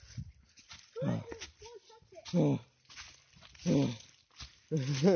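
Several short bursts of a person's voice without clear words, the longest near the end, between footsteps crunching through dry leaf litter.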